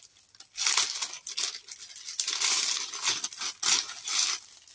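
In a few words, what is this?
plastic bag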